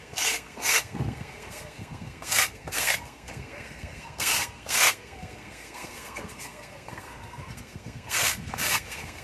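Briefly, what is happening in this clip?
A styrofoam disc being rubbed against a concrete floor to round off its edge.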